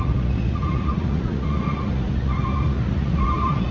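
Steady low rumble of wind on the microphone. Over it, a short high tone repeats about once a second.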